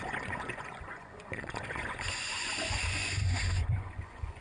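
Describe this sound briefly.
Scuba diver's breathing heard underwater through a camera housing.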